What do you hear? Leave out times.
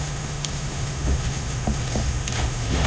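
Water dripping from a leak inside an opened ceiling cavity: faint, irregular ticks and taps over a low steady hum.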